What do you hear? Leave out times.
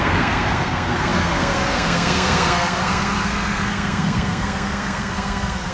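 GoPro Karma quadcopter's propellers humming steadily as the drone flies closer and lower.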